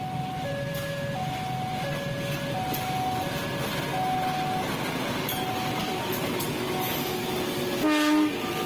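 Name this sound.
diesel locomotive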